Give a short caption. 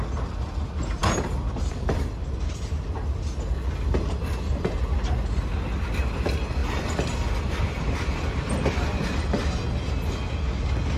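Chicago & North Western RSD5 diesel locomotive shoving a train of cabooses slowly past, the wheels clicking over rail joints under a steady rumble.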